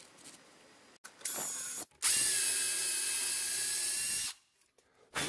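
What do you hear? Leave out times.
Cordless drill driving 2.5-inch screws into maple boards.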